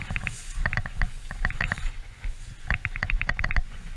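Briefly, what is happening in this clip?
Spinning reel cranked while playing a hooked fish, giving quick runs of rattling clicks over and over, with low rumbling handling and wind noise on the camera.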